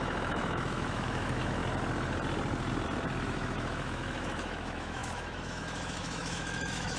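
Kioti compact tractor's diesel engine idling steadily.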